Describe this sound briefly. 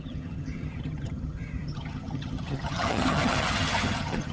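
Water sloshing and stirring as men wade through a muddy, waist-to-chest-deep channel.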